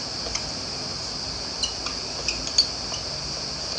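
Marker pen writing on a whiteboard: a scatter of short squeaks and taps from the tip, over a steady hiss.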